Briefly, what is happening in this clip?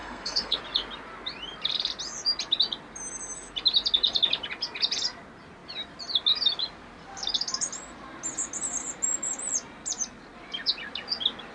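European robin singing.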